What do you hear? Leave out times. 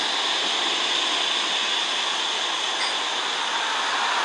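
Metrolink M5000 tram pulling in alongside a platform on wet track: a steady hiss of wheels on rail with a thin high whine, slowly growing louder as it comes close.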